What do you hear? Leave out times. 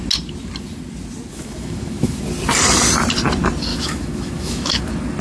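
Plastic Lego pieces clicking and clattering as a toy truck is handled.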